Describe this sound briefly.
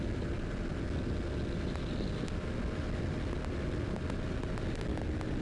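A TVS Apache RR 310's single-cylinder engine running at steady revs at highway speed, under heavy wind rush on the helmet microphone.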